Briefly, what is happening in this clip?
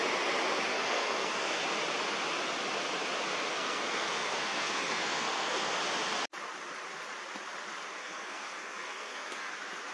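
Steady rushing of a mountain creek, an even wash of water noise.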